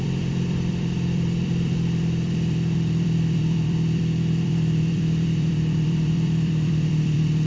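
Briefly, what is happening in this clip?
Motorboat engine running steadily at speed.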